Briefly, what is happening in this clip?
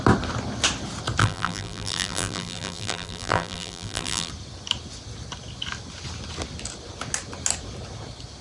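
Scattered clicks and light taps of plastic blood-glucose testing supplies being handled: the meter, the test strip vial and the lancing device.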